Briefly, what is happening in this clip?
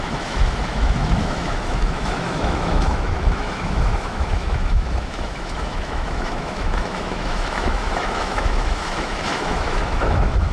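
Rock slide down a quarry face, set off by an excavator working at its foot: loose stones and boulders tumbling and clattering over one another in a long, continuous rumble.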